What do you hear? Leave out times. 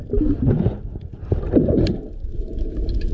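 Underwater sound through an action camera's housing: a steady low rumble with frequent sharp knocks and clicks.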